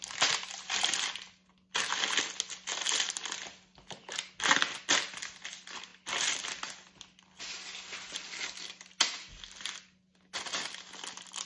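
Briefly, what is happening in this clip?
Crisps crunching inside their packets under high-heeled ankle boots.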